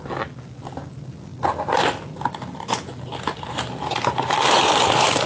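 A small cardboard toy box being opened by hand: scattered light clicks and scrapes of cardboard, with one sharp snap about two seconds in. Near the end, about a second of crinkling as the plastic bag of brick parts is handled.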